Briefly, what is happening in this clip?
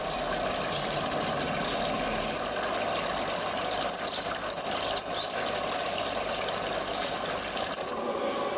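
Steady outdoor background hiss with scattered short, high bird chirps.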